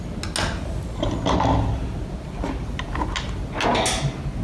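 Plastic accessory parts handled by hand, a remote-control holder and a small plastic box, giving irregular clicks and knocks. The loudest come about half a second and one and a half seconds in, with a rustling knock near the end.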